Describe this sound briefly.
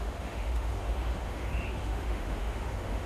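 Birds chirping faintly over a steady low rumble, with a few sharp ticks.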